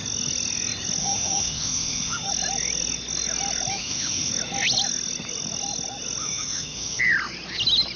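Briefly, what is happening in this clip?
Wildlife sounds.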